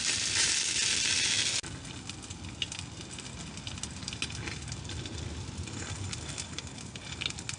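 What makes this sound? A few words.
frying pan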